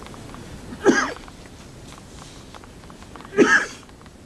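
Two short voice-like sounds, each well under half a second, about two and a half seconds apart; the second is slightly longer.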